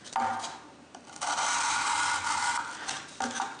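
Kershaw Leek pocket knife's thin hollow-ground blade slicing through cardboard: a sharp click about a third of a second in, then a steady scratchy rasp of about two seconds as the cut runs through the strip.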